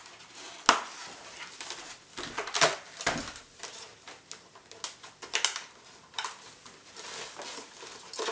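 Motorcycle helmet's removable liner and padding being pulled out: a series of sharp clicks and snaps as its fasteners pop loose, with handling of the foam padding in between.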